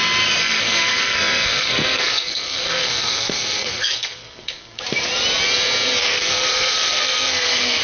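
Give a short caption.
Homemade electric garden tractor's drive motor whining as it drives over a dirt mound, its pitch rising and falling with speed and load.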